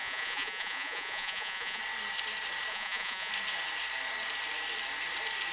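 Model freight train of trailer-carrying flatcars rolling past, its wheels clicking irregularly over the track joints above a steady hiss and a thin steady high tone.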